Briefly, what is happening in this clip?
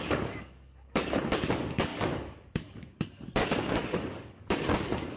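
Fireworks display.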